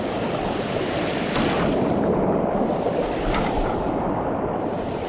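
Creek water rushing steadily over rocks in a small cascade, close by. A single sharp knock sounds near the end.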